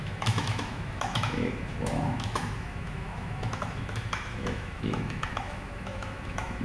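Typing on a computer keyboard: irregular key clicks, some in quick runs and some spaced apart.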